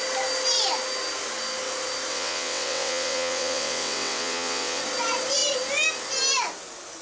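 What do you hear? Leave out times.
Upright vacuum cleaner running steadily, its motor giving a constant hum with a whine over the rushing air.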